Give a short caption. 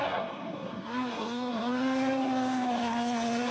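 Citroën C2 R2 rally car's four-cylinder petrol engine running hard on a gravel stage.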